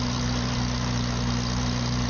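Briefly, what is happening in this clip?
Case 830 tractor engine running at a steady, unchanging speed, driving a Gehl forage blower filling the silo.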